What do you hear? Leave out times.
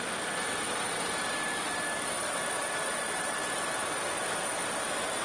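Helicopter cabin noise in fast forward flight: a steady rushing drone with a constant high-pitched whine running through it.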